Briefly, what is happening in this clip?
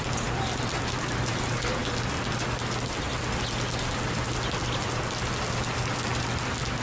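Steady rain falling on a flooded paved surface, the drops splashing into a thin sheet of standing water, with a steady low hum underneath.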